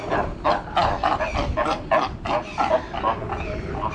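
Cape fur seals barking in a rapid run of short calls, about four to five a second.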